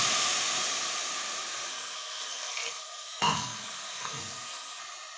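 Water poured into a hot pressure cooker of sautéed rice, dal and vegetables sizzles and hisses as it hits the hot pan, the sizzle slowly dying away. A single sharp knock about three and a half seconds in.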